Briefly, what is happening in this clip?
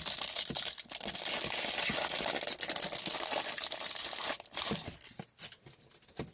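A foil wrapper of a 2019-20 O-Pee-Chee Platinum hockey card pack being torn open and crinkled by gloved hands.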